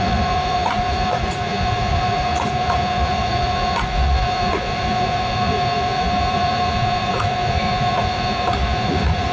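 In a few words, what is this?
electrical hum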